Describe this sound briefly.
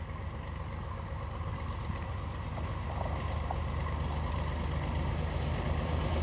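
MBxd2 diesel railcar on metre-gauge track running past: a steady low engine hum that grows louder.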